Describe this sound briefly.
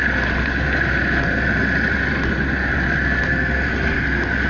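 Tractor engine running steadily as it works a flooded rice paddy, with a steady high whine over the low drone.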